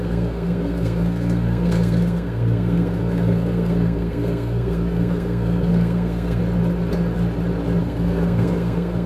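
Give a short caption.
Agmac peanut-paste machine (colloid-mill emulsifier) running steadily as it grinds peanuts into paste, its electric motor giving an even, unbroken hum.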